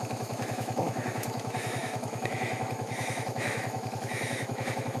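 Yamaha MT-15's 155 cc single-cylinder engine idling steadily, a fast, even putter with no revving.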